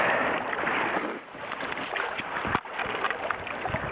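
Water splashing and sloshing as a hand net is worked through bankside weeds in a shallow stream, loudest for the first second and a half, then quieter running water as the net is lifted out.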